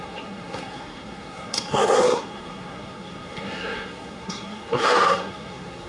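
Two loud, breathy gasps, about three seconds apart and each about half a second long, from a man catching his breath between gulps of a cold drink. A faint steady hum runs underneath.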